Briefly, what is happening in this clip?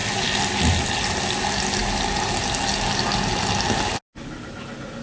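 A donut deep-frying in hot oil in a small stainless steel saucepan: a steady sizzle of bubbling oil.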